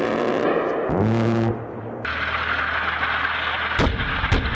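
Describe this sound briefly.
Spliced combat sounds.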